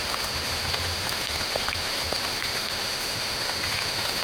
In the bamboo forest, Raindrop sound, Cicadas cries, Many leaves on the ground
Zoom H2n MS+XY